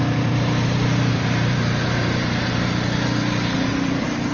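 Snowblower engine running steadily: a low, even engine hum that eases off a little near the end.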